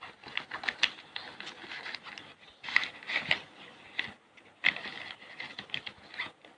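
Paper documents and a soft fabric carrying case being handled: irregular rustling with scattered small taps and clicks.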